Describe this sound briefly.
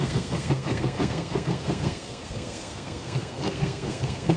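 A green plastic hand citrus juicer being worked over a lime: the lid is pressed and twisted down onto the ridged reamer, and the plastic grinds and clicks in quick rapid strokes.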